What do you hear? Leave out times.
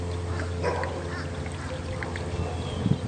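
Double-bladed paddle stroking through the water beside a plastic canoe.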